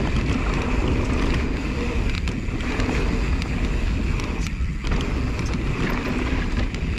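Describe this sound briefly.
Rocky Mountain Element mountain bike descending a dirt trail: steady rush of tyres on dirt and wind on the microphone, with frequent knocks and rattles as the bike hits bumps.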